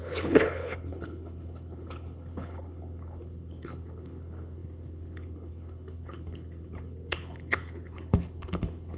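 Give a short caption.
Close-up mouth sounds of eating wheat fufu and okra soup by hand.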